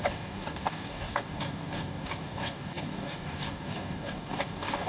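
Light metal clicks and tinks, a few of them with a brief high ring, from hand tools and loose metal parts of a Foley Belsaw chain grinder being taken apart by hand. The sharpest tink comes about three seconds in.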